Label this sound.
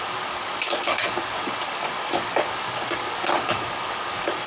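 cordless drill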